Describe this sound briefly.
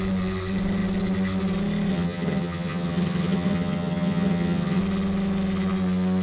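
Multirotor's electric motors and propellers humming steadily in a hover, one strong low tone with overtones.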